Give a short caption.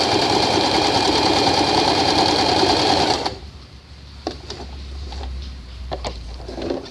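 Domestic sewing machine running steadily as it stitches a narrow hem along a curved fabric edge.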